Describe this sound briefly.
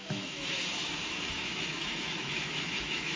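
A steady mechanical whooshing noise, like a fan or running machine, holding an even level throughout.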